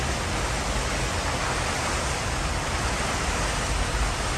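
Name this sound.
ship wake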